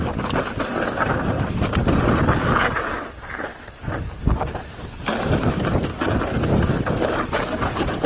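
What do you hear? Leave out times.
Mountain bike descending a rough dirt and rock singletrack: tyres rolling over dirt and rocks, with a constant clatter of knocks and rattles from the bike over the bumps.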